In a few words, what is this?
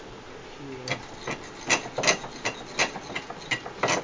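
flaring tool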